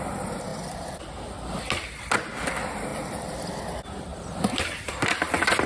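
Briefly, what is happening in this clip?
Skateboard wheels rolling on smooth concrete, broken by sharp tail pops and landing slaps as the board is jumped off a concrete box ledge, repeated over several attempts.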